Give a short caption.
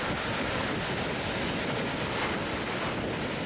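Small surf waves breaking steadily onto the shore, with wind buffeting the microphone.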